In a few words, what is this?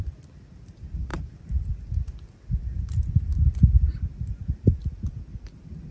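wind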